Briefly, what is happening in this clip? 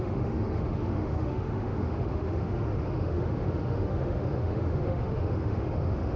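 Steady in-flight cabin noise of a Boeing 777-300ER: an even low rumble of engines and airflow.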